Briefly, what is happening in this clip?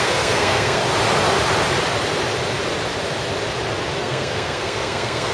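Ocean surf breaking on a beach.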